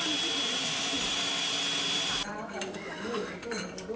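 High-speed stainless-steel grinder running with a steady high whine, grinding pearls into powder. It cuts off abruptly about two and a half seconds in, followed by a few clicks as the lid clamp is handled.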